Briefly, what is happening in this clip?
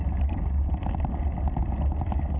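Heavy wind rumble buffeting a bike-mounted camera's microphone as a mountain bike rolls over a gravel track, with constant crunching and rattling from the tyres and bike.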